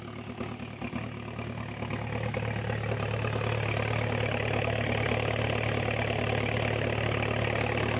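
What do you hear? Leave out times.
Volkswagen 1.9 TDI four-cylinder turbodiesel starting from cold in extreme cold.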